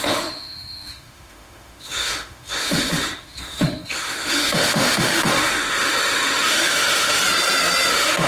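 Power drill driving a screw into the wall through the bottom of a plastic keypad: a short run, a few brief spurts, then a longer steady run of about four seconds that starts with a few clicks and stops sharply.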